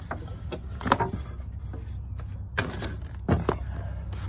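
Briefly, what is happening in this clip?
Wooden knocks from teak chair parts as they are worked into their slots by hand.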